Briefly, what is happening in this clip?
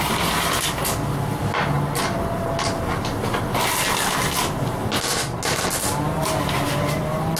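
Small river pebbles clacking against each other and on the tile floor as they are picked from a bowl and set down around the rocks: irregular clicks.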